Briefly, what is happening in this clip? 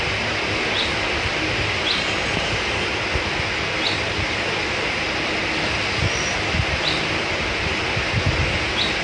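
Woodland ambience.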